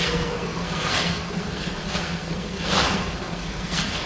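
Asian small-clawed otter digging and scratching in loose sand: a few separate scratchy rustles, roughly one a second, the loudest about three seconds in, over a steady low hum.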